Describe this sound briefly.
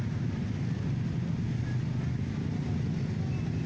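Many motorcycle and scooter engines running at low speed in dense, crawling traffic, a steady loud rumble with no single engine standing out.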